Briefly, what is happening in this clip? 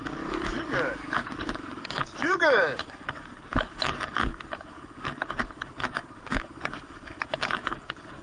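Dirt bike engine running steadily at low revs while riding a forest trail, with frequent sharp knocks and clatter from the bike over the ground. A few short rising-and-falling pitched sounds stand out.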